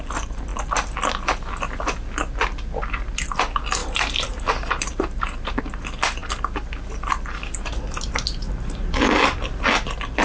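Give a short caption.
Close-miked chewing and biting of raw herring sashimi.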